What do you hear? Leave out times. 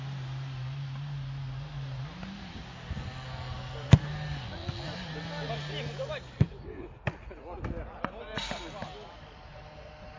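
Football being kicked and caught in goalkeeper drills: a series of sharp thuds of ball on boot and gloves.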